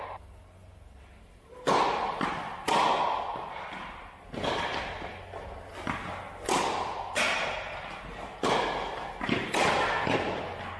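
Tennis rally: the ball is struck by rackets and bounces on the court, a dozen sharp pops about a second apart, each ringing out in the reverberation of a large metal-clad indoor hall.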